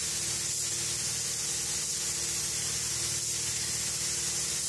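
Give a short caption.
Hose-fed paint spray gun hissing steadily as a top coat is sprayed.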